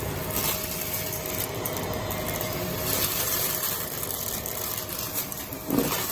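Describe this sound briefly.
Vacuum cleaner running steadily with a faint whine, sucking up a thick, clunky mix of debris that clicks and rattles through it now and then.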